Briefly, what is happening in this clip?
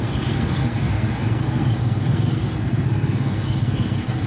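Mitsubishi BD2G bulldozer's diesel engine running under work.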